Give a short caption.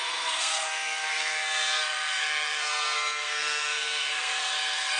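An electric woodworking power tool cutting or working pine boards.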